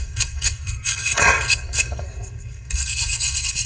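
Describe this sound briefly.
Small hand wire brush scrubbing rust off a steel tool part in spells of rapid strokes, with four sharp knocks.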